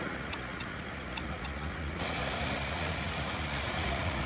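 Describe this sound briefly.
Steady street traffic noise.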